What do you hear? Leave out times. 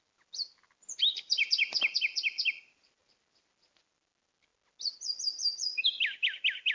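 A songbird singing faintly: two quick phrases of repeated chirps.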